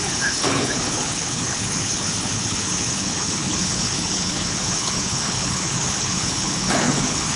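A 600 mm two-colour flexographic printing press running, a steady mechanical hum and hiss from its motors and rollers feeding plastic film. Two short louder sounds stand out near the end.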